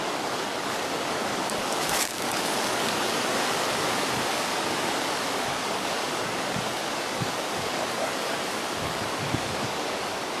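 Steady, even outdoor hiss, with one sharp click about two seconds in.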